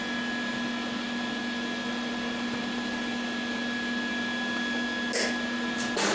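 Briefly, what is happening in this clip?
A welder's steady hum under scattered clanks and knocks of metal being handled.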